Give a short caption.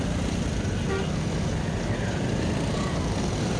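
Motorcycle ride through city traffic: the bike's engine running with a steady rumble of road and traffic noise.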